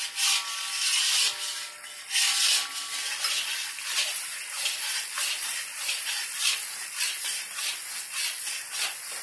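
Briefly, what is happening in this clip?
Metal spatula scraping and stirring besan roasting in ghee in a metal kadai: repeated rasping strokes against the pan's bottom and sides.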